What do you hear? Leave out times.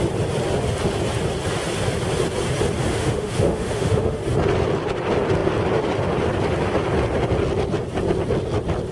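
Wind buffeting the microphone over the wash of small breaking waves around sea kayaks in the surf, a steady rushing noise.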